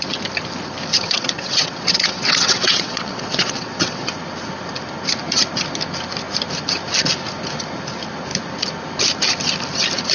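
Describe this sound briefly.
Paintbrush stroking and dabbing matte medium over tissue paper on a journal page.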